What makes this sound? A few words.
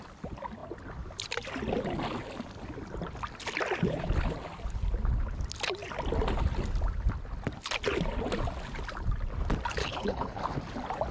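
kayak paddle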